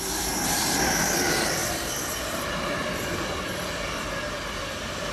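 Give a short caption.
A freight train of swap-body container wagons, hauled by an electric locomotive, passes close at speed.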